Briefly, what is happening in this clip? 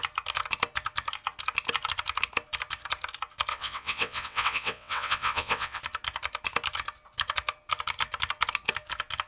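Fast, continuous typing on the Hiwings HI200 mechanical keyboard's Outemu blue switches, a dense run of clicky keystrokes.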